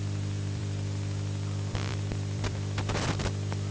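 VHS tape playback static effect: a steady electrical hum under a hiss, with a few sharp clicks and short bursts of crackle about halfway through.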